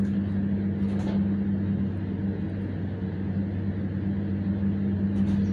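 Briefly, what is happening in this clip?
Steady low hum inside a train's passenger coach.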